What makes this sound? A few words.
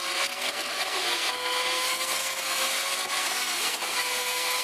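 car engine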